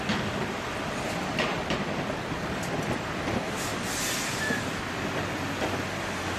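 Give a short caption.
Heritage electric tram running along street track.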